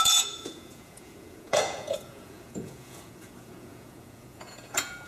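A metal spoon clinking against a stainless steel pan and a glass bowl of ghee: a few separate sharp clinks, the loudest about one and a half seconds in, some leaving a brief ringing.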